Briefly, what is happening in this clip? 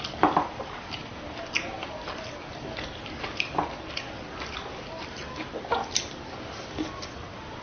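Close-up eating sounds of a person eating rice and fried fish by hand: chewing with irregular mouth clicks and smacks, a few louder than the rest.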